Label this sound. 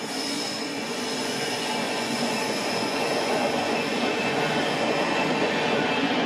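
passing train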